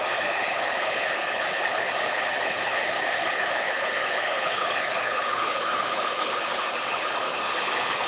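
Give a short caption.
Hair dryer running steadily on medium-high fan with cool air, blowing wet fluid acrylic paint outward across a canvas. Its tone shifts slightly a few times as it is moved.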